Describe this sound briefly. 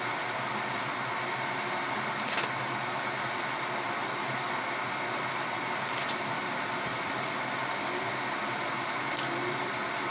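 Pen-and-paper sounds at a desk: a steady low hiss of room noise with a few short rustles and scratches.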